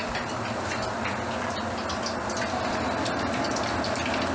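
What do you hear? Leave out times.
Oil sizzling in a wok with small pieces frying in it: a steady hiss dotted with many small crackles and pops.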